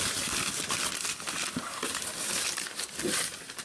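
Crumpled packing paper crinkling and rustling as a hand digs through it in a cardboard box, with a sharp crackle about two seconds in; it dies down near the end.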